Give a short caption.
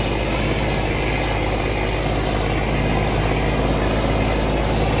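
A John Deere tractor's diesel engine running steadily, the level holding even with only slight swells.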